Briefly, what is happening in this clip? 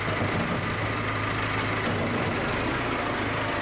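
Farm tractor's diesel engine running steadily as its front loader works.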